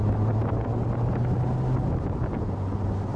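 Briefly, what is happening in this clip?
2016 Subaru WRX's turbocharged 2.0-litre flat-four (FA20) exhaust with an axle-back muffler delete, heard from inside the cabin while accelerating.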